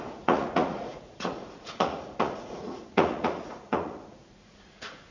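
Chalk writing on a blackboard: a quick run of sharp chalk strokes and taps, about two a second, that stops about four seconds in. Two more strokes come near the end.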